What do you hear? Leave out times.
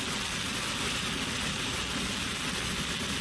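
Soda Springs Geyser, a cold-water geyser driven by carbon dioxide, erupting: a steady rush of jetting water and falling spray.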